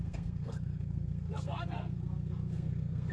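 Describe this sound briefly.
Chevrolet Chevette drift car's turbocharged VW AP four-cylinder engine heard from inside the cabin, running steadily under way. The revs rise and fall a few times.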